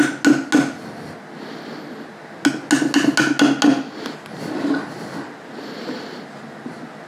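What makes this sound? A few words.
hammer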